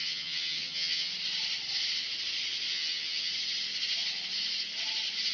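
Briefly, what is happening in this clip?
Chorus of night insects: a steady, high-pitched shrill with a slight pulse.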